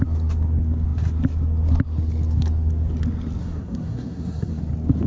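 A steady low mechanical hum, with faint scrapes and taps of a fillet knife working along a tripletail's fillet.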